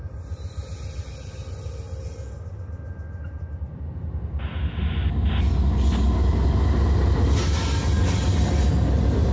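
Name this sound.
freight train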